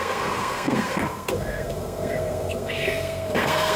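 Two clicks from pressing the cargo-area height button, then a faint steady whine as the Land Rover Defender's air suspension raises the car for about two seconds, stopping suddenly.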